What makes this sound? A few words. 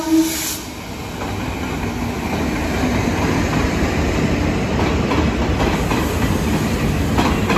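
train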